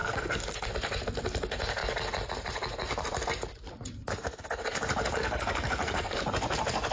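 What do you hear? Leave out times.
Wooden popsicle stick rubbing craft transfer foil down onto a tacky adhesive-coated plastic ornament: quick back-and-forth scratchy strokes.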